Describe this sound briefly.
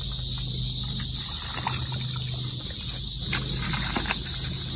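Steady high-pitched insect chorus, with a few faint clicks.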